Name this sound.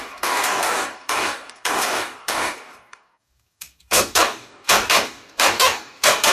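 pistol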